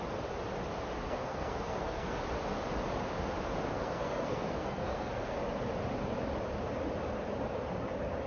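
Blizzard wind rushing over the phone's microphone as a steady low rumble.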